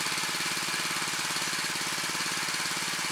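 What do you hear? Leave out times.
Weima WM 900 7 hp walk-behind tiller running steadily as its rotary tines churn through hard, compacted soil.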